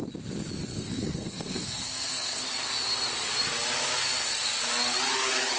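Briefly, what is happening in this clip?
HJ450 quadcopter's four Emax 2212 980KV brushless motors spinning 10x4.5 propellers: a steady high motor whine with a propeller buzz.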